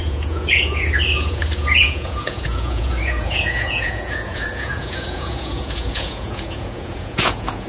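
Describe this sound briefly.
Wild birds calling throughout, with repeated chirps and short runs of notes that fall slightly in pitch.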